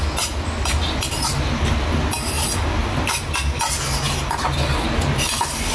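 Metal spoon clinking and scraping against a stainless steel bowl during eating: many short, sharp clinks at irregular intervals, some ringing briefly, over a steady low hum.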